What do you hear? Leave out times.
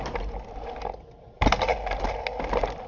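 Mountain bike ridden fast over wooden ramps and packed dirt.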